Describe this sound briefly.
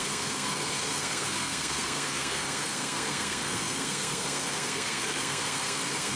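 150 W CO2 laser cutting machine cutting 5 mm plywood: a steady rushing hiss of air with a faint low hum underneath.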